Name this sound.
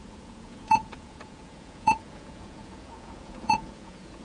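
head unit beep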